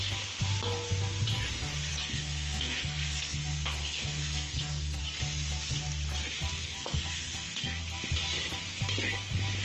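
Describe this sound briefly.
Chicken, potato cubes and onions sizzling in hot oil in a wok while a metal spatula stirs and scrapes them around the pan, with many short scrapes and clicks.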